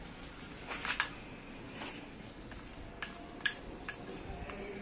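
Small plastic spoon scraping and clicking against a ceramic bowl while stirring a thin milky mixture: several faint clicks and scrapes, the sharpest about two-thirds of the way in.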